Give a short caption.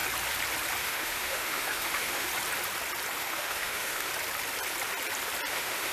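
Shallow creek water running and splashing down small stepped limestone ledges in a low, steady rush, like a desktop water fountain.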